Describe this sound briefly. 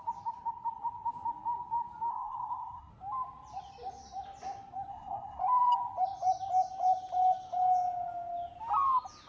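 Bangkok-bred zebra doves (perkutut) cooing in long runs of rapid, soft staccato notes, phrase after phrase with only short pauses, with brief higher chirps mixed in.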